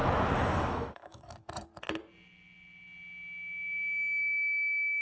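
A rushing noise that drops away, then a few sharp clicks as a cable jack is plugged into an electric guitar. A steady high electric tone from the guitar rig follows and swells slowly louder, as amplifier feedback does.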